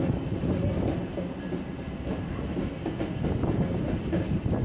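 Busy outdoor square: the mixed chatter and footsteps of a large crowd over a steady low rumble.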